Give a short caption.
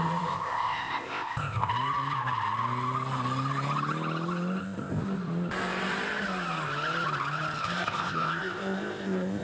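Drift car engine revving hard, its pitch rising and falling again and again as the car slides, with tyres skidding and squealing on the asphalt.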